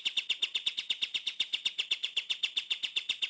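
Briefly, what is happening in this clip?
A bird repeating one high, sharp note in a rapid, evenly spaced, unbroken run.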